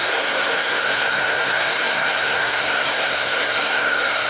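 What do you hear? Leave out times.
Skilsaw corded carpentry chainsaw cutting through a 6x6 cedar post: a steady motor whine with chain noise, its pitch dropping a little as it bites into the wood.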